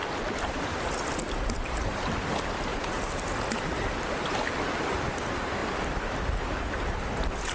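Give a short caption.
River current rushing and splashing past a moving canoe, a steady wash of water noise with wind buffeting the microphone.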